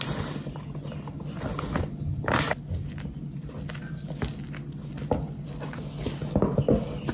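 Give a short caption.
Close-miked food-prep sounds: green tea hotteok mix rushing from its packet into a stainless steel bowl, with a wet mixing sound. A steady low hum runs under most of it, with scattered sharp taps and knocks.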